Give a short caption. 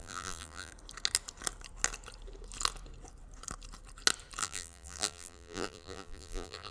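Close-up crunching and chewing of Ural chalk soaked in blue Uzbek clay: a dense run of sharp bites and crunches.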